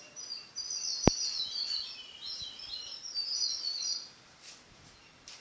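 Small birds chirping and twittering in quick, high notes for about four seconds, then fading away. A single sharp click about a second in.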